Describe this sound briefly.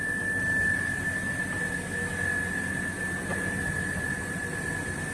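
MJ1300-X5 multi-blade rip saw running steadily, its gang of saw blades giving a steady high-pitched whine over the machine's drone while a board is fed through to be cut into grooves.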